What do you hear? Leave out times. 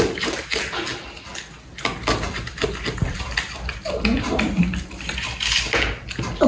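Raccoon eating from a small plastic bowl: irregular wet chewing and crunching with small clicks and taps.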